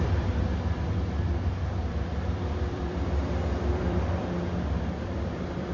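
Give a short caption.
MBTA commuter-rail train of bilevel coaches rolling past and away.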